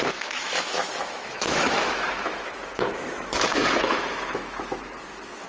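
New Year's Eve fireworks going off: a dense run of sharp bangs and crackling, with louder blasts about one and a half and three seconds in. The sound cuts off abruptly near the end.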